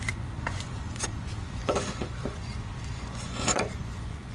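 A knife carving into a wooden spoon blank: a few short scraping cuts in the wood, the sharpest about three and a half seconds in.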